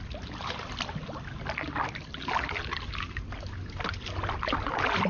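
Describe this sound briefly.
Water splashing and dribbling around a canoe under way, from paddle strokes and the current.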